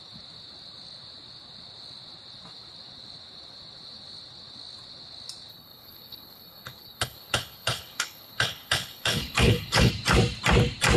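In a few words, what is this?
wood chopping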